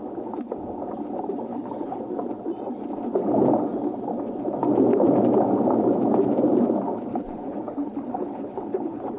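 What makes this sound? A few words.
underwater drone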